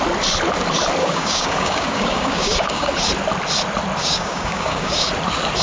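Fly line being stripped in by hand through the rod guides: a string of short hissing zips, one or two a second at an uneven pace, over the steady rush of a shallow creek.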